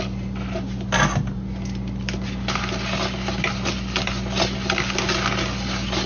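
Wire whisk clicking and scraping quickly against a plastic bowl, whisking hot milk into beaten eggs to temper them; the whisking starts about two and a half seconds in. A single knock comes about a second in, over a steady low hum.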